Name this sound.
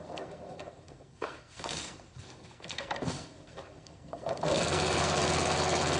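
sewing machine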